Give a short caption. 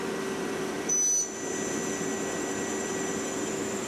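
Femco HL25N CNC turning center running a spindle program: a steady electric whine from the spindle drive, with several held tones.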